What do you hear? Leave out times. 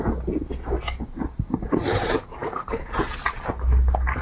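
Close-miked crunching and chewing of powder-coated ice, a dense run of sharp crunches and cracks with no pause.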